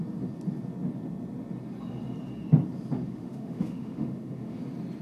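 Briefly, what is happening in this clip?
Cabin noise inside a Southern Class 377 Electrostar electric multiple unit pulling out of a station: a steady low rumble of the train running on the rails, with occasional sharp knocks.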